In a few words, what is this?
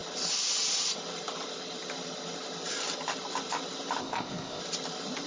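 cordless drill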